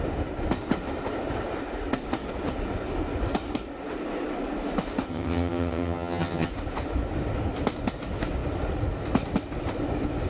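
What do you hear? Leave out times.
Passenger carriage of a steam-hauled train running at speed, heard from the rear carriage's open window: a steady rolling rumble with the wheels clicking irregularly over the rail joints.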